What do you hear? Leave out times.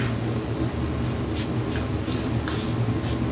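Rockwell 6C safety razor on plate 4, with a new Rockwell blade, scraping through lathered stubble on the neck in a quick series of short, scratchy strokes.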